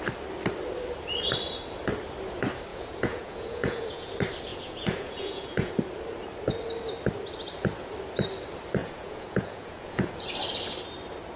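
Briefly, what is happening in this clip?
Small birds singing and chirping in woodland.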